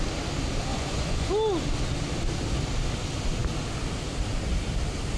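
Wind buffeting the microphone of a handheld action camera: a steady low rumble. A person's voice makes one short sound that rises and falls in pitch about one and a half seconds in.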